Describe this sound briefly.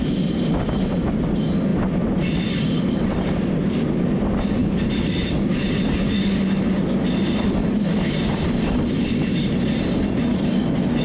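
A moving train.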